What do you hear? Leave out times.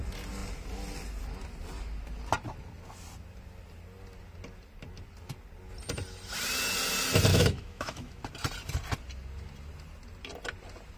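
Plastic dashboard trim and wiring connectors being handled and pressed into place under a BMW 135i's dashboard: scattered clicks and knocks over a steady low hum.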